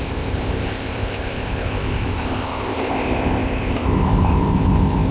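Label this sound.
vehicle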